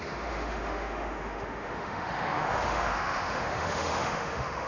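Road traffic on an asphalt highway: a car passing at speed, its tyre and engine noise swelling to a peak about three to four seconds in and then fading.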